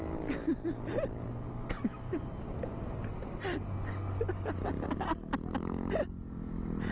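Motorcycle engine running at low riding speed, with wind gusting over the microphone and scattered short knocks. The engine hum steps in pitch about three seconds in and again about five and a half seconds in.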